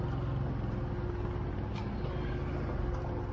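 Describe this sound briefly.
ATV engine running steadily while the quad rides a rough dirt trail, heard from the rider's own machine, with a steady whine over the low engine note.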